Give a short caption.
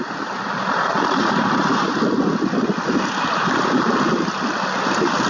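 Gusty wind buffeting the microphone over the engine of a Cessna 170B taxiing at low power.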